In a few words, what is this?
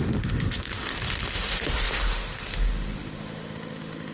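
chainsaw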